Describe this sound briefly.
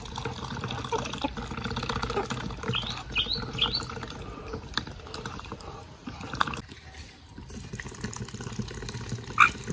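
Muscovy ducks dabbling and slurping water from a shallow PVC-pipe drinking trough, with uneven splashing.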